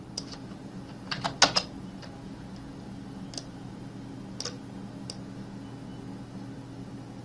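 Computer keyboard keys and mouse clicks as values are entered into a program's fields. A quick run of several keystrokes comes about a second in and is the loudest part; single clicks follow every second or so. A faint steady hum runs underneath.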